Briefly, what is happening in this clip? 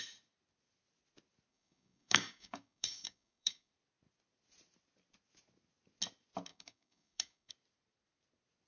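Small plastic spray bottles being handled and set down: scattered sharp clicks and taps as they knock against each other and the plastic-covered tabletop.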